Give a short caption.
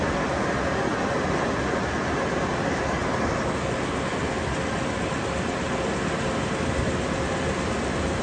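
Steady hum and hiss of factory machinery across a printing and paper-converting floor, with a few faint steady tones running through it.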